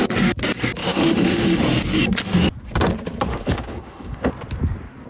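Cordless drill running under load, drilling out the rivets of an aluminium door liner, then stopping abruptly about halfway through. Scattered knocks and scrapes follow as the panel is worked loose.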